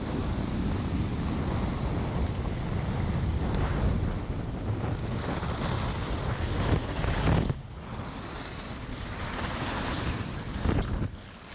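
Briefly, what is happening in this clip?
Wind rushing over a body-worn camera's microphone during a downhill ski run, with the skis sliding on packed snow.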